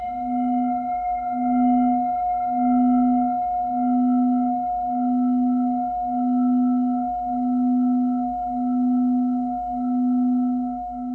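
A singing bowl, struck once, rings out with a low hum that wavers slowly, with higher overtones dying away first; it begins to fade near the end.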